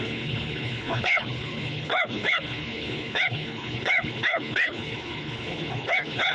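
Bichon Frisé barking in short, high yaps, about ten in irregular groups of two or three, each rising and falling in pitch. A steady low hum runs underneath.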